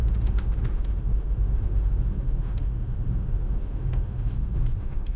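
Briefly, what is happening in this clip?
Four-wheel-drive vehicle driving on a rough road: a steady low engine and road rumble.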